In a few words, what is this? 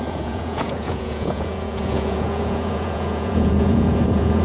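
excavator engine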